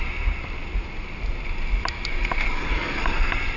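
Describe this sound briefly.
Mountain bike riding on asphalt, heard from a camera on its handlebars: steady wind and road rumble, broken by a dozen or so sharp, irregular clicks and knocks as the bike and its mount rattle over the road surface.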